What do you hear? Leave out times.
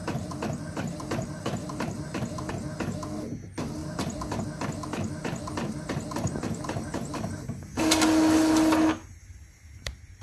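Epson L3151 inkjet printer printing on a book page: the print head shuttles with a fast, even ticking.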